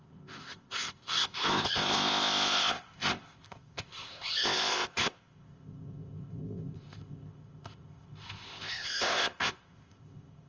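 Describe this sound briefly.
Cordless power driver sinking screws into wooden deck boards in three main runs.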